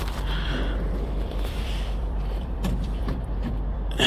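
Handling noise from a phone being moved about: faint rustles and a few light clicks over a steady low rumble.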